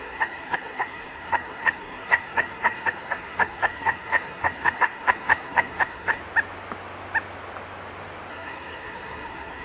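Pileated woodpecker calling: a run of about two dozen short, clear notes at roughly three to four a second. The notes grow louder toward the middle and end with a couple of spaced-out notes about seven seconds in.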